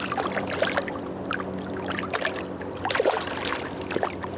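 A hooked zander splashing and thrashing at the water's surface as it is drawn to the boat, in several short irregular splashes over a steady low hum.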